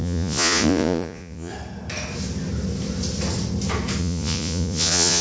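A plastic water jug is set down on a table with a knock about half a second in, followed by quiet handling and shuffling. A loud rustling hiss starts near the end.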